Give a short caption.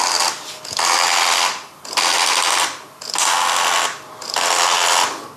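Motorized film transport of a Cameradactyl Mongoose 35mm auto scanning holder pulling the film on frame by frame in fast mode.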